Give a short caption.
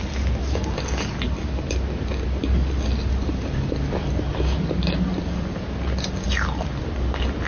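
Close-miked eating sounds: soft bites into a cream-layered sponge cake and chewing, with scattered small wet mouth clicks over a steady low hum.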